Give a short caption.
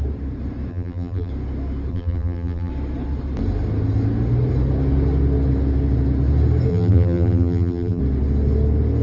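Engine and drivetrain of a 2005 New Flyer D40LF diesel transit bus heard from inside the passenger cabin, a loud low drone.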